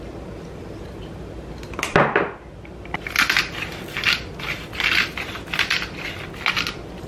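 Black pepper being ground over a dish: a run of short crunching grinds, two or three a second, lasting about three and a half seconds. A sharp knock comes before the grinding and another just after it.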